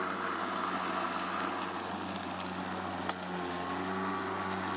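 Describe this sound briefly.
Snapper XD 82-volt cordless electric lawn mower running steadily as it cuts grass and dry leaves: a constant motor and blade hum with scattered light ticks.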